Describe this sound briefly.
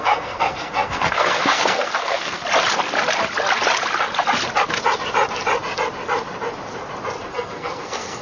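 Black Labrador retriever panting steadily to cool off after retrieving exercise, with water sloshing in a plastic kiddie pool as it moves in it.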